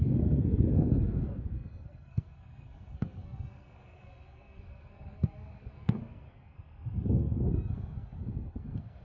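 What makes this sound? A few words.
football kick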